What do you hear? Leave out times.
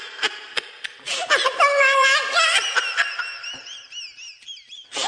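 High-pitched laughter in quick, breathy bursts.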